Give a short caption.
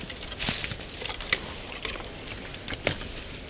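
Footsteps crunching through dry forest litter and twigs, with branches and brush rustling against the walker, in irregular crackles and snaps.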